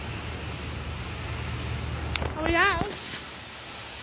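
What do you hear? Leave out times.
Class 68 diesel locomotive running through the platform.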